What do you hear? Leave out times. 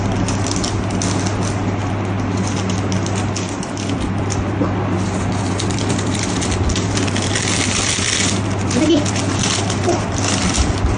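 Small plastic seasoning sachets crinkling and rustling as they are snipped open with scissors and squeezed out over a pot of instant noodles, with a steady low hum underneath.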